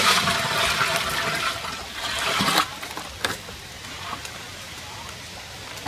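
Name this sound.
pouring liquid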